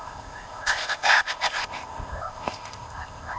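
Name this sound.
goose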